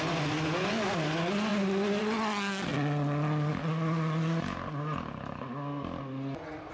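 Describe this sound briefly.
Rally car engine revving hard on a gravel stage, its pitch rising and falling repeatedly through gear changes and throttle lifts, over the hiss of tyres on loose gravel.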